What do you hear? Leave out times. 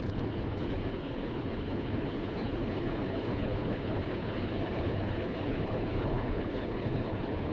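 Sapporo Municipal Subway Namboku Line train running on its rubber tyres, heard from inside the car: a steady rumble and hum.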